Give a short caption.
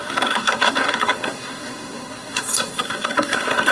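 A compass-type stringing cutter scraping a curved groove into a wooden table leg for stringing inlay, cut a little over a sixteenth of an inch deep.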